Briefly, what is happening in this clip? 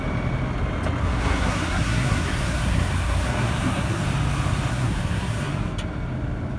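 LS compact tractor's diesel engine running steadily as the tractor drives slowly past, a low, even engine drone.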